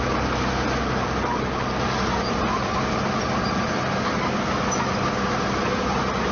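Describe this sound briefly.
Small crawler bulldozer's diesel engine running steadily as it pushes a load of gravel with its blade.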